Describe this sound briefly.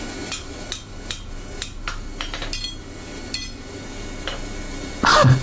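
A few faint, scattered light taps and clicks as a wooden mallet and tongs work a small heart-shaped iron scroll on the anvil horn: gentle corrective taps to true the bend.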